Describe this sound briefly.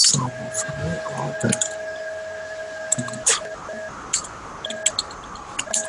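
Computer keyboard keystrokes: sparse, irregular clicks as code is typed.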